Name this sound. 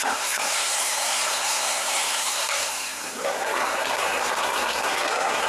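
cooking sounds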